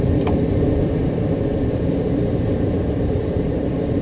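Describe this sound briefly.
Small aircraft's engine droning steadily, heard inside the cockpit together with airflow rumble.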